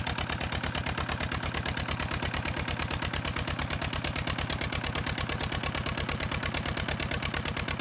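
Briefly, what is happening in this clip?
Old 25 hp 'Peter' diesel engine running steadily with an even firing beat.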